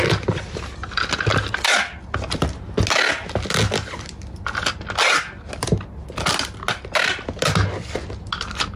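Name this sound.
packing tape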